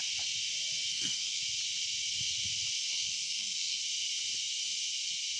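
A goat kid gives a short, quavering bleat at the very start, with a second brief call about half a second in, over a steady high-pitched hiss.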